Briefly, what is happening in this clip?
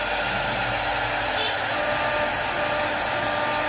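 CNC router spindle running steadily while carving wood: a continuous high whine and hiss.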